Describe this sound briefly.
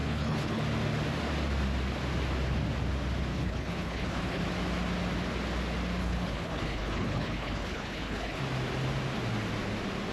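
Harbour ferry under way.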